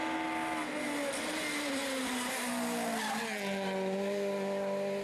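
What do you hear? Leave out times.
Rally car engine at high revs on a stage.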